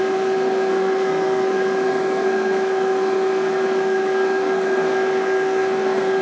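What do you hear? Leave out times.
Steady hiss with a constant pitched hum and its overtones, unchanging: machine or electrical noise rather than the match audio.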